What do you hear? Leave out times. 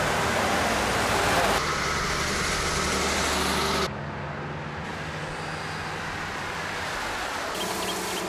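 Car doors shutting with two sharp thuds.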